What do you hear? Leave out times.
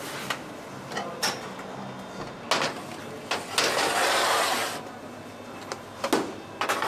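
Metal baking trays scraping as they slide onto the deck of a commercial oven, in three long scrapes with sharp metallic clanks between them.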